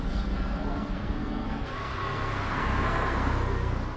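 A car passing on the street, its engine and tyre noise swelling to a peak about three seconds in over a steady low rumble.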